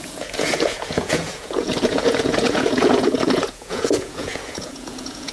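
Acidic toilet bowl cleaner gurgling and splashing as it pours from an upturned plastic bottle into a rusty steel fuel tank. It comes in a short burst, then a steadier pour that stops about three and a half seconds in, followed by one sharp tap.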